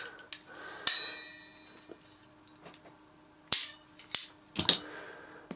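Several sharp metallic clicks and clanks as the bent steel height-adjuster slide on a vintage Hoover Senior vacuum cleaner's base is forced back and forth by hand. The slide is bent from an old knock and sticks instead of sliding freely. The loudest click, about a second in, rings briefly like struck metal.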